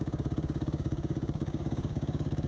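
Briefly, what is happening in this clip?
Dirt bike engine running at low revs, heard close up from a camera mounted on the bike.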